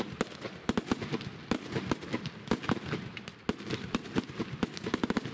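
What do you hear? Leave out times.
Fireworks display.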